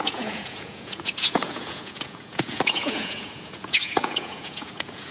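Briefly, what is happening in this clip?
Tennis rally on a hard court.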